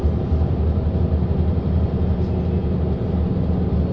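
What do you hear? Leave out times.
Scania Lahti Scala L94UB city bus heard from inside the cabin, its nine-litre five-cylinder diesel and ZF Ecomat automatic gearbox pulling away from a stop.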